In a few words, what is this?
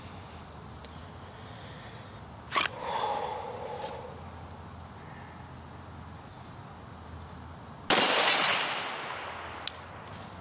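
pistol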